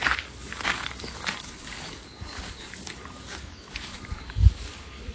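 Footsteps walking at an easy pace over a garden path and grass, with a single low thump just before the end.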